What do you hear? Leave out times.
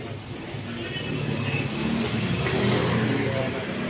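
Indistinct voices of people talking over a steady low rumble of vehicle engines from nearby road traffic.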